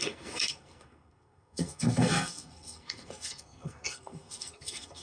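Hand tool working at a rusted toilet bolt and nut. There are sharp metal clicks just under a second in, a longer noisy scrape about two seconds in, then faint scattered ticks of handling.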